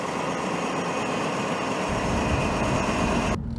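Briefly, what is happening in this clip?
SNCF BB 67400-class diesel-electric locomotive BB 67414 passing close by as it draws a Corail train into the station: engine and wheels rumbling steadily.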